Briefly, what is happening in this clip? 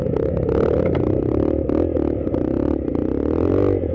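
Dirt bike engine revving up and down as the motorcycle labours over rocks, with frequent sharp knocks and clatter of stones and the bike's chassis.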